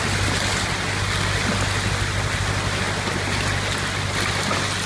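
Oars of a wooden Whitehall rowing skiff dipping and swishing through calm water, over a steady low hum.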